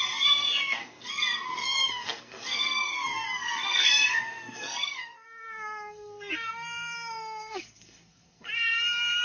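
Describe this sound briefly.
Domestic cats meowing in three runs: several ginger kittens mewing fast and over one another.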